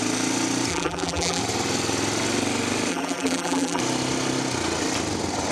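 Honda ATV engine running while riding at low speed, steady, with small shifts in pitch.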